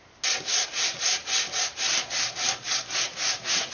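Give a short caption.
An aluminium intake manifold flange is being rubbed back and forth on sandpaper to flatten its warped mating face.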